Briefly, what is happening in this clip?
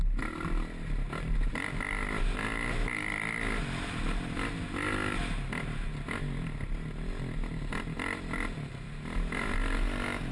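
Dirt bike engine revving up and down hard as it is raced over a rough dirt trail, heard from the rider's helmet camera, with scattered knocks from the bike hitting bumps and stones.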